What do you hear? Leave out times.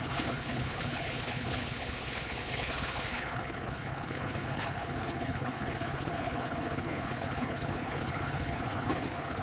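Engine-driven portable circular saw ripping weru wood boards.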